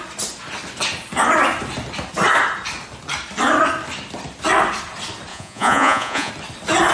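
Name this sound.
dog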